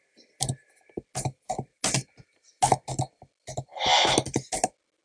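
Computer keyboard typing: uneven, separate key clicks, a few a second. A short rushing noise comes a little after three and a half seconds in, then the typing stops.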